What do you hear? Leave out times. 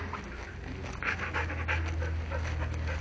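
A dog panting quickly and rhythmically, very close to the microphone of a camera worn on the dog, after a run.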